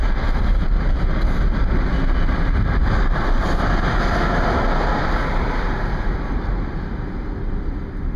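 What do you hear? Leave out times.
Steady road and engine noise inside a moving car's cabin, with a deep low rumble.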